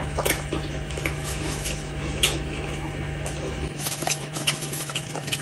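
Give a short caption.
Close-miked chewing of a mouthful of fried chicken burger.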